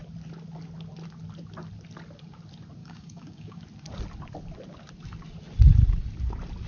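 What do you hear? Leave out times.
Water splashing and lapping around a bass boat as a hooked bass is fought and landed, over a steady low hum.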